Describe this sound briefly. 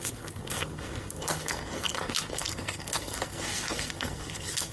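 Close-miked eating of crispy battered fried chicken and onion rings: many sharp, crisp crunches as the batter is bitten, with chewing in between.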